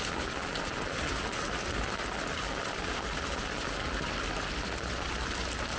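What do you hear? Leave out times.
Heavy rain falling, a steady, even hiss with no let-up.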